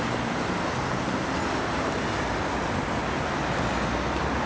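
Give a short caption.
City street traffic.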